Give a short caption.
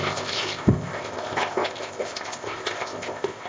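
Hot water from a cup of instant noodles poured into a perforated metal strainer, splashing and draining through the holes into the sink. It starts loud and slowly tapers off.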